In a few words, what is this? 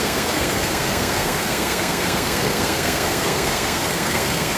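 ambient noise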